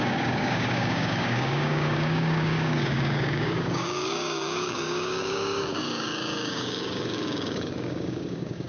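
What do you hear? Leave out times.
Mud truck's 302 V8 engine, run through headers and stacks, revving hard and loud, its pitch rising and falling several times.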